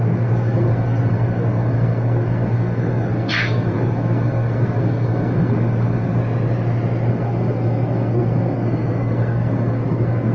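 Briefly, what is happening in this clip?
Ferry's engines running with a steady low drone as it backs into the dock.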